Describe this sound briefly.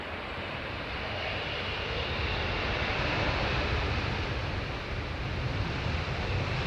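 Boeing 777-200's jet engines on touchdown and landing roll.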